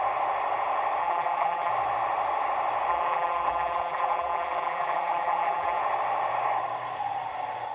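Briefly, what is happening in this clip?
Diesel engine sound of a DB class V160, played by a Doehler & Haass sound decoder through the small loudspeaker of a Brawa V320 model locomotive.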